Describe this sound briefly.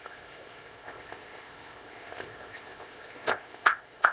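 A knife chopping plant material on a cutting board in a steady rhythm of sharp strikes.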